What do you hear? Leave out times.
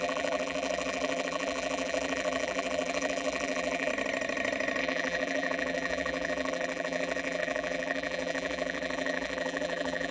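Small model thermoacoustic (lag) engine running, heated at the hot end of its glass tube by a small spirit burner: a steady, fast mechanical whirr from its piston and flywheel, with a steady high-pitched whine.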